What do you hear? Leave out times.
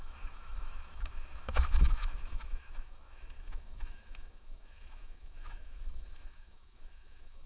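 Mountain bike ride on a Scott Aspect 770 hardtail down a leaf-covered dirt singletrack: wind buffeting the helmet-camera microphone in a constant low rumble, with tyre noise and the bike's clunks and rattles over bumps.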